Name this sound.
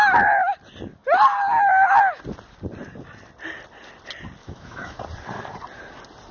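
dogs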